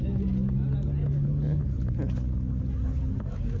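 Motorcycle engine running steadily, a low even hum whose pitch shifts slightly about two seconds in.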